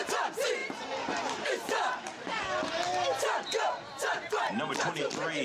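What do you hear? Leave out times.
A cheer squad yelling and whooping together, many voices at once.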